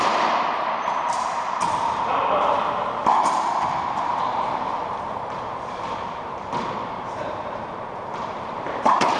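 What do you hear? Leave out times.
Racquetball rally in an enclosed court: the ball cracks off racquets and walls again and again, each hit echoing, over steady background noise.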